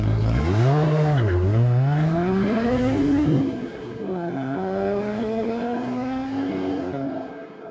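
Car engine revving: a low steady note, then the revs climb and drop several times, each climb longer and slower than the last, fading near the end.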